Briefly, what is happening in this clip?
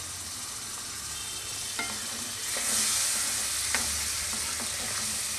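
Tomato purée and masala sizzling in hot oil in a kadhai while a steel spatula stirs it. A few sharp clicks of the spatula on the pan come through.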